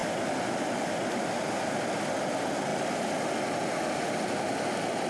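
Flowing stream water rushing steadily.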